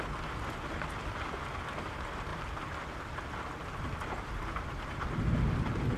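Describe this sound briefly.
Steady rain with rolling thunder.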